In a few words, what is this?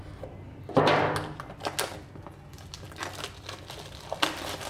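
shrink wrap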